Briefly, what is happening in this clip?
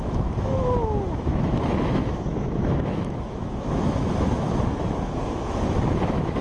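Wind rushing over the microphone of a camera moving fast downhill with a snowboarder, a steady, loud, low rumbling rush.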